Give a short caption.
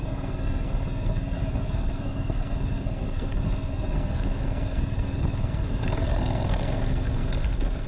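Cruiser motorcycle engine under way, ridden with the camera mounted on the bike.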